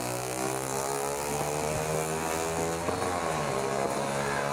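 A motor vehicle engine runs close by. Its pitch falls over the first second, holds steady, then dips and rises again about three seconds in.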